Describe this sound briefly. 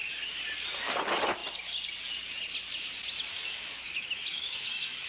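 Small birds chirping and singing continuously in many short high calls.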